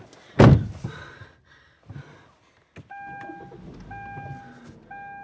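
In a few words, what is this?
car door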